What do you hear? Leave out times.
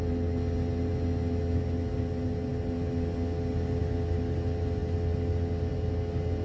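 Cabin noise of a Boeing 717 in its climb after takeoff: the steady drone of its rear-mounted Rolls-Royce BR715 turbofans, a deep hum with several constant tones over a steady rush of air.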